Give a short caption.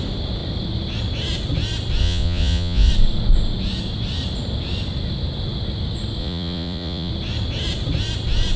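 A steady high-pitched chorus of crickets.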